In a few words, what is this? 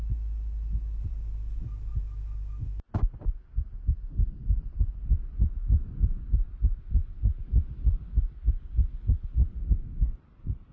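heartbeat sound effect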